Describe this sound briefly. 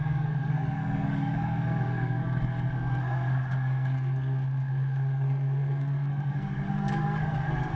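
Mazda MX-5 race car's four-cylinder engine heard from inside the cockpit, running at fairly steady revs with gentle rises and falls in pitch and two brief dips, over road rumble.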